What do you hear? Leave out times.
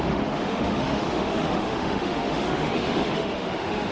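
Coast Guard MH-60 Jayhawk helicopter hovering low overhead: a loud, steady rush of rotor and turbine noise.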